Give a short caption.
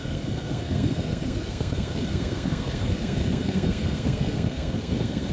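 Microlight trike in flight: the pusher engine and propeller drone under heavy wind rumble for most of the clip.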